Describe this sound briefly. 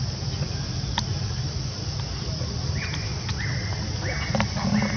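Steady, high-pitched drone of an insect chorus.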